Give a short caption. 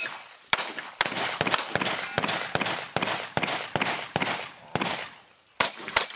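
Gunshots in quick strings, with steel targets ringing on hits.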